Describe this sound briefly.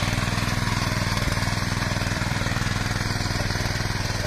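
Kisan Kraft 200P petrol power tiller's small engine running steadily under load as its rotary tines dig through soil.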